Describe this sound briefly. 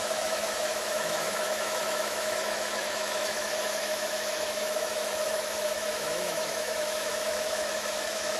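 Homemade water turbine spinning fast under a jet of water from a pipe, belt-driving a generator that is lighting a bulb. A steady mechanical whine runs over the hiss and splatter of spraying water.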